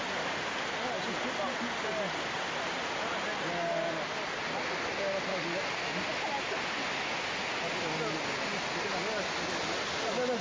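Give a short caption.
A tall waterfall with several streams falling down a cliff into the pool below, a steady, loud rush of water. Faint voices of people talking come through under it now and then.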